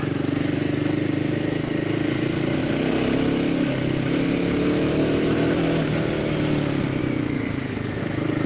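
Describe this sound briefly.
Royal Enfield Himalayan 450's 452 cc single-cylinder engine being ridden, its pitch rising and falling over and over as the throttle is opened and closed.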